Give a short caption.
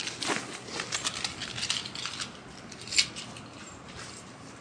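Footsteps walking away across grass.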